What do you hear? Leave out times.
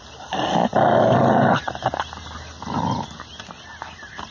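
A dog growling at its own reflection in a mirror.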